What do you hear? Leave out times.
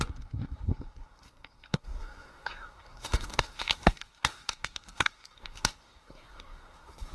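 Footsteps crunching through dry stubble and brittle brush, with twigs snapping and crackling.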